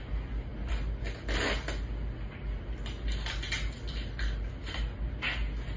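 Rustling and crinkling handling noises in irregular bursts, the loudest about one and a half seconds in, over a steady low hum.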